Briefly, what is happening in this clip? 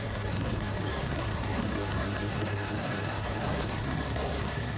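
Helicopter heard from inside the cabin, the rotor's low steady beat and a thin steady turbine whine running loud and unchanging as it comes in to land.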